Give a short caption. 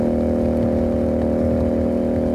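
Motorcycle engine and exhaust heard from the rider's seat while cruising at a steady pace.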